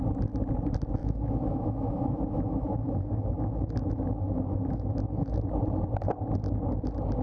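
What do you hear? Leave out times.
Steady wind rush and road rumble on an action camera's microphone on a moving road bike, with a flickering hiss in the highs.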